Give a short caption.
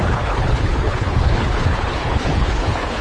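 Wind buffeting the microphone with a heavy, steady rumble, over the wash of small surf waves.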